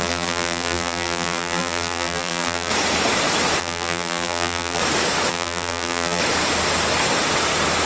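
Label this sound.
ambient noise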